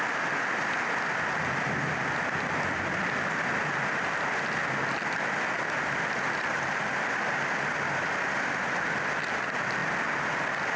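Heavy rain falling on a corrugated metal roof overhead: a loud, steady hiss.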